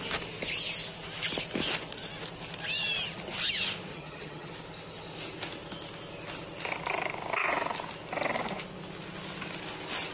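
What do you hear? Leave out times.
Plastic sheeting rustling and crackling as Shih Tzu puppies move about on it, over a steady low hum.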